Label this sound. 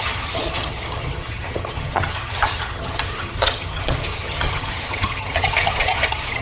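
backgammon pieces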